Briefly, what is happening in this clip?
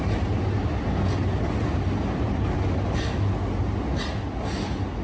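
JR East E235 series 1000 subseries electric train pulling away and gathering speed, its motor whine rising in pitch over a steady low hum.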